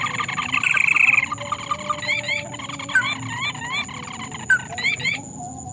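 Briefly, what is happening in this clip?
Animal calls in a rice field.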